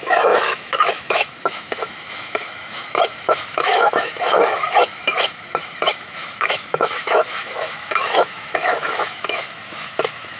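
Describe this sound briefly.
Flat steel spatula scraping and stirring grated coconut with date-palm jaggery around an aluminium karai, cooking down the sweet coconut filling.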